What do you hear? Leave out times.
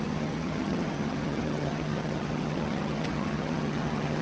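Steady rushing of river water spilling over a low mill dam.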